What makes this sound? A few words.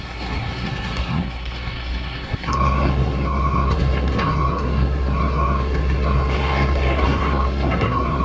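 excavator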